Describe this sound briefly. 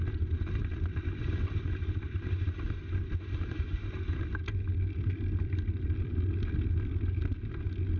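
Steady low rumble of a bicycle's tyres rolling over stone paving slabs, with scattered light clicks and rattles, heavily mixed with wind on the microphone.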